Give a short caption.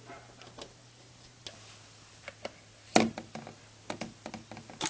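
Small hard objects being handled and set down.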